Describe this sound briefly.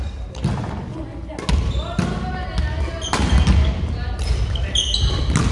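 Badminton rallies in a large echoing sports hall: sharp cracks of rackets striking the shuttlecock and players' feet thudding on the wooden court, over indistinct voices.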